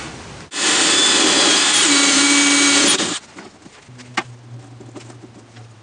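An electric motor-driven tool running for about two and a half seconds, starting and stopping abruptly, followed by a faint low hum and a single click.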